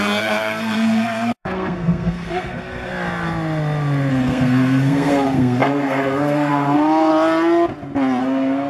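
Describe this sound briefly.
Hill-climb race car engines revving hard, their pitch climbing through the gears and dropping as they lift off for corners, in several short runs cut together; one is a BMW E30 Touring rally car.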